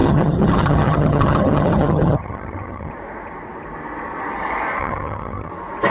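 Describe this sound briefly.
Car noise heard from inside a moving car.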